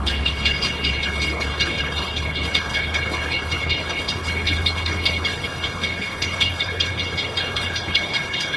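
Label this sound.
train horn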